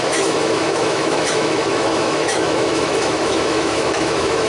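A few faint, irregular clicks of a small screwdriver turning the brass pilot jet back into a Briggs & Stratton carburetor, over a steady background hum.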